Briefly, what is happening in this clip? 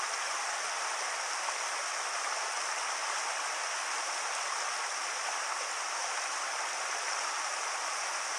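Mountain river rapids rushing over boulders: a steady, unbroken rush of water.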